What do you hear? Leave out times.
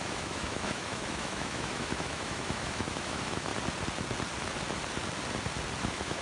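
Monster truck engines running at full noise in an arena, heard as a loud, steady, crackling roar so dense that it swamps the phone's microphone and shows no distinct engine note.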